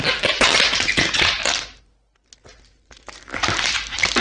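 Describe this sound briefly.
Clear plastic bubble wrap crinkling and rustling as it is handled and pulled off a boxed phone, in long loud spells broken by short pauses.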